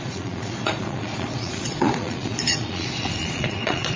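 Four scattered clinks of a glass spice jar against a stainless-steel mixing bowl as spice powder is tipped in, the loudest about two seconds in.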